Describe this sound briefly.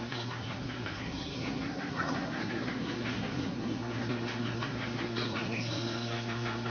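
Birds calling, with scattered short chirps over a steady low hum.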